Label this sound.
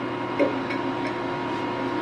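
sipping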